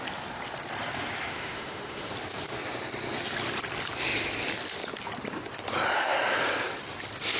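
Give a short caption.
Landing net being handled at the water's edge: faint rustling and small knocks.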